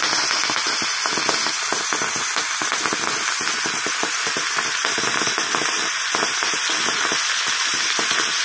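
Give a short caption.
Charcoal burning fiercely with potassium nitrate in a steel bowl: a steady sizzling hiss with rapid crackles and pops.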